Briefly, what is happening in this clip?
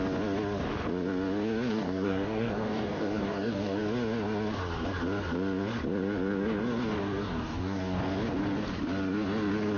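Dirt bike engine heard from on the bike as it is ridden, its revs rising and falling over and over with throttle and gear changes.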